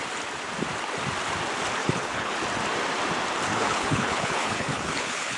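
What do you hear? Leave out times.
Storm wind driving waves onto a lake shore, the waves breaking and washing in foam, with wind buffeting the microphone.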